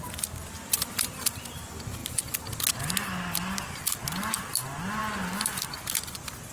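Homemade popsicle-stick butterfly knife flipped by hand: the wooden handles and blade clack against each other in a run of sharp, irregular clicks.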